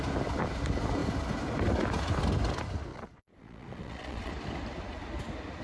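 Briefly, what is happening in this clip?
Class 37 diesel locomotive.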